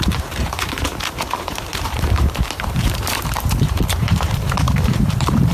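Horses walking on a gravel dirt trail, their hooves clip-clopping in an irregular run of sharp clops.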